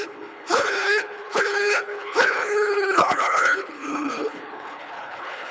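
A man's voice wailing and yelping into a microphone in rising and falling cries over a steady held hum, a mock fraternity call. It stops about three and a half seconds in.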